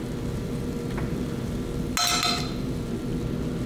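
A metal fork clinks twice, sharp and ringing, against metal cookware about two seconds in while browned pork slices are lifted off the frying pan, over a steady low background hum.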